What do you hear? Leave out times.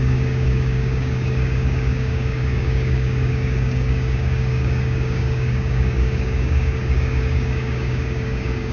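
A steady hum with a low rumble, like a running fan or appliance.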